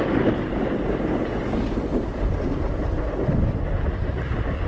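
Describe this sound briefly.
Snowboard sliding and scraping over groomed snow, a steady rough hiss that surges and eases, with wind buffeting the GoPro's microphone.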